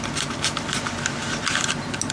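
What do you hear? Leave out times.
Small T5 Torx screwdriver turning tiny screws into a phone's plastic casing: spells of fine, rapid clicking and scratching, four of them, with short pauses between.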